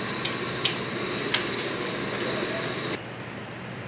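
Steady shop hum with a few light, sharp metal clicks in the first two seconds from hand tools working on the cylinder heads of a Rotax 912 engine. The hum drops abruptly a little after three seconds.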